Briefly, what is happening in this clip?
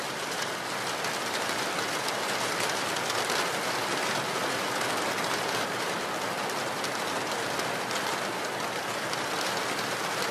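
Steady, even rushing noise with no distinct events, the masking sound track of a subliminal recording.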